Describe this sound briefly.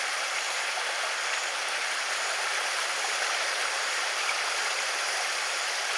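Steady rush of running water: an even hiss with no distinct events.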